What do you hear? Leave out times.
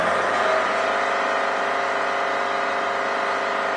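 A machine running steadily.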